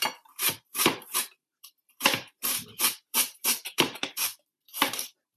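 Large knife slicing white cabbage thinly on a plastic chopping board: a run of quick chops, about three a second, with a short pause about one and a half seconds in.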